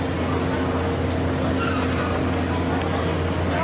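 Stationary, coupled E259 series Narita Express electric trains giving off a steady low hum with a faint even whine, with voices faintly in the background.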